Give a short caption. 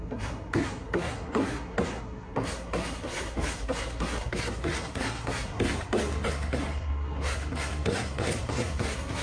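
Squeegee rubbing a dry-applied vinyl hood stripe down onto a car hood.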